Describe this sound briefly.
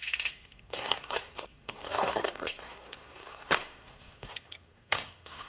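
Shredded paper packing crinkling and rustling in irregular bursts as hands dig through it in a cardboard box.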